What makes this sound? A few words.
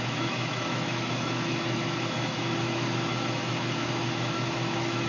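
metal lathe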